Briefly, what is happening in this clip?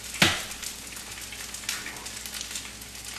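Rice sizzling steadily as it fries in a large frying pan.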